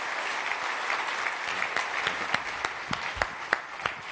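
Audience applauding: the clapping swells in right at the start, holds, and thins out toward the end, with single sharp claps standing out in the later part.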